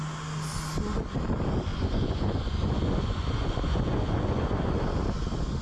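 Air rushing out of a fan-driven roof exhaust vent on a motorhome, buffeting the microphone held up to it: a loud, uneven low rumble from about a second in until near the end, after a steady low hum that stops just before it.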